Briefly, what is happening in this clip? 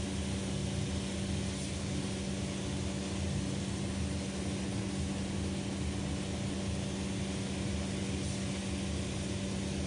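Steady hiss of an air spray gun laying down automotive clear coat, over a steady low machine drone.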